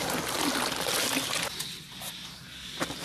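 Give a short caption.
Hands sloshing and swirling muddy, foamy water in a basin, with irregular splashes.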